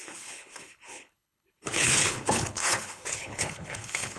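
Sheets of paper rustling and crinkling as they are handled, in irregular rustles, with a brief silent gap about one and a half seconds in and the loudest rustling just after it.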